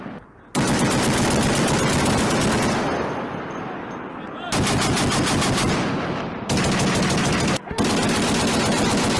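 An M2 Browning .50 caliber heavy machine gun firing a long, rapid burst, followed by more long bursts from belt-fed machine guns. Each burst starts and stops abruptly, with brief gaps between them.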